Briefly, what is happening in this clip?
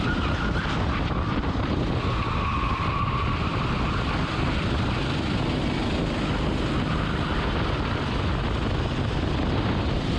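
Go-kart engine heard onboard at racing speed.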